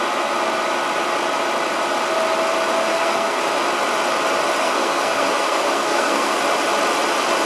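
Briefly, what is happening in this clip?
Zero Breeze Mark 2 portable air conditioner running.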